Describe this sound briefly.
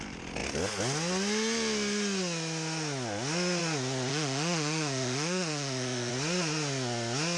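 Stihl two-stroke chainsaw cutting into an ash trunk.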